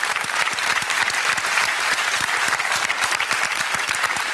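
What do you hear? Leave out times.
Studio audience clapping, a steady applause of many hands.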